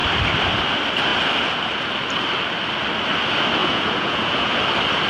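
Steady wash of small waves against a rocky shoreline, with wind buffeting the microphone in the first half-second and again at the very end.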